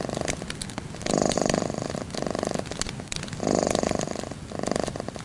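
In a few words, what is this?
cat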